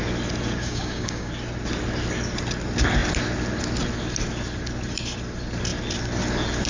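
Small sharp clicks and taps of a pin and small metal parts against a Ruger 10/22 trigger housing as the ejector is lined up with its pin, a handful of separate clicks spread over the seconds, with a brief handling rustle near the middle. A steady low hum sits underneath.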